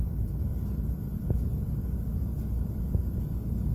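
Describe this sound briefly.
Steady low rumble of a car heard from inside its cabin, with a couple of faint clicks.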